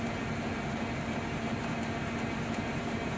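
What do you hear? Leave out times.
Corrugated-board rotary die-cutting machine running at production speed, printing and cutting pizza-box blanks: a steady mechanical hum over a dense, continuous clatter.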